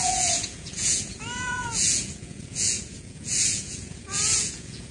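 Domestic cat meowing: the end of one meow at the start, a clear full meow about one and a half seconds in, and a shorter meow after four seconds. Behind it a high hiss pulses a little faster than once a second.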